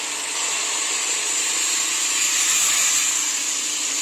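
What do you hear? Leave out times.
Steady rushing road and wind noise of a vehicle driving slowly along a road.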